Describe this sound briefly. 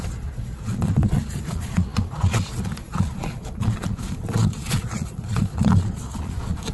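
Handling noise from a seat belt's anchor end.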